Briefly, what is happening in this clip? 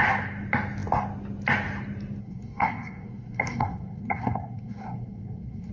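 Kitchen knife chopping cooked chicken breast on a bamboo cutting board.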